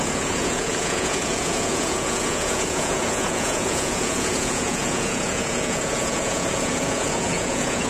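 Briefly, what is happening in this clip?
Tractor diesel engines running steadily at working revs: one close by on the John Deere, and one just ahead driving a rotavator that churns banana stalks into the soil. The drone is unbroken, with a steady high whine above it.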